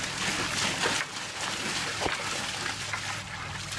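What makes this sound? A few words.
water splashing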